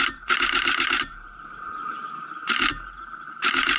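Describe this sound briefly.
Camera shutter firing in rapid bursts of continuous shooting.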